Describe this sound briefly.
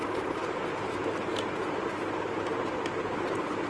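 A small cardboard puzzle-cube box being opened and handled.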